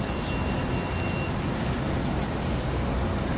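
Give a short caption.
Steady low rumble of distant engines under a continuous noise haze.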